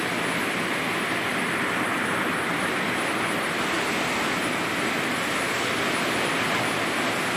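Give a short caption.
Machinery of a frozen French-fries production line running, a steady even rushing hum with no distinct strokes or changes.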